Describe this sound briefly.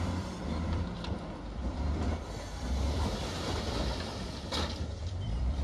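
Komatsu D68E bulldozer's diesel engine working under load, its low note dropping out and changing pitch several times as the load shifts.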